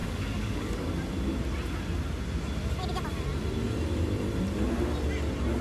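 Busy city street ambience: a steady rumble of traffic with scattered voices of passers-by.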